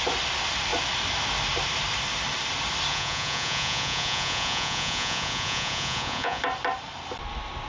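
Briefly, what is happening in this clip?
Vegetables sizzling in a cast-iron skillet, with scattered clicks of a spatula stirring against the pan.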